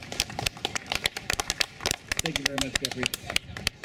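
Scattered applause: a handful of people clapping, the claps heard as separate sharp slaps, with a brief murmur of a voice partway through.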